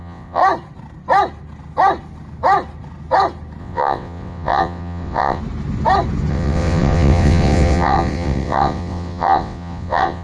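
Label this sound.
dog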